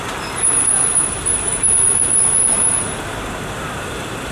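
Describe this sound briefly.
Steady outdoor vehicle and traffic noise mixed with indistinct voices.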